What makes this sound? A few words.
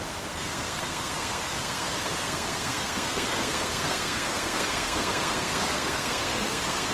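rushing noise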